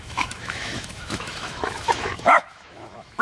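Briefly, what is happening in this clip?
A dog barking: four short, loud barks.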